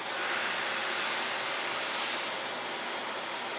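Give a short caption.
Deckel Maho DMU 50 five-axis machining center running, a steady mechanical hum and hiss.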